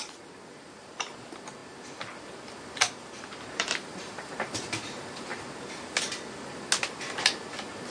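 About a dozen irregular light clicks and taps as a plastic quadcopter and its USB cable are handled on a desk.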